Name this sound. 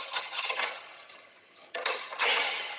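hand tools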